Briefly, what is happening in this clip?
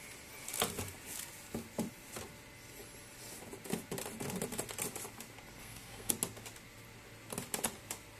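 Replacement HEPA filter's plastic frame being pushed and pressed into the filter slot of a Panasonic F-PBJ30A air purifier: faint, scattered clicks and taps of plastic on plastic. The fit is a bit tight.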